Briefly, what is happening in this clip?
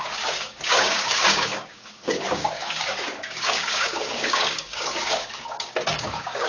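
Water running and splashing in a bathtub while two Shih Tzus are washed.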